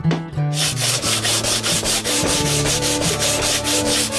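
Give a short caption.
Hand sanding block rubbed rapidly back and forth along split-bamboo fly-rod strips, sanding the enamel off the bamboo.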